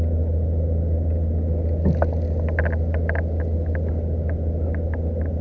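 Light, irregular clicks of a spinning fishing reel being wound, bunched about one and a half to three seconds in, over a steady low hum.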